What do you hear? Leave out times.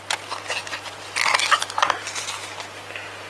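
Plastic wrappers and a paper-backed sheet of plasters rustling and crinkling as they are handled in a plastic box, with scattered light clicks.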